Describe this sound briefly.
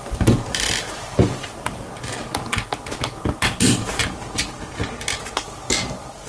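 K'nex plastic connectors and rods being snapped together and handled on a wooden tabletop.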